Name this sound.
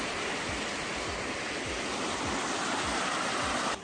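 stream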